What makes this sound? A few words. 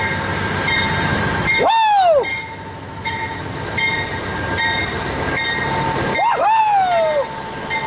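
passenger train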